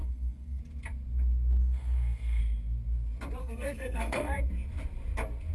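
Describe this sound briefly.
Low, steady engine rumble inside a stationary Porsche GT3 Cup race car's roll-caged cabin, with muffled voices.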